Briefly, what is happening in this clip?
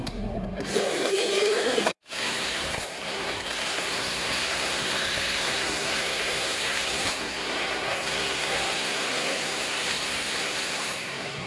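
Tool work on an aluminium door frame.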